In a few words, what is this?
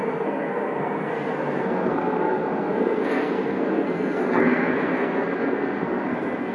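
machinery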